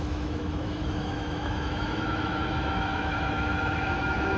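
Kawasaki–CRRC Sifang CT251 metro train heard from inside the car as it pulls away from a station: a steady low rumble and hum, then about two seconds in a whine from the traction motors sets in as it speeds up, with the running noise growing gradually louder.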